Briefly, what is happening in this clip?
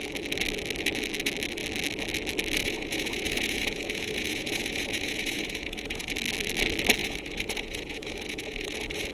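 Mountain bike rolling along a woodland trail: a steady rushing of tyres on gravel with wind.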